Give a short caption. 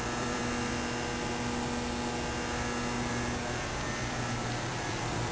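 Steady machinery hum made of several steady tones, the strongest one low.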